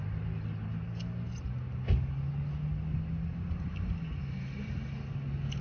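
A steady low motor hum, like an engine running nearby, with a few soft clicks and a sharper knock about two seconds in as fries are picked up and eaten.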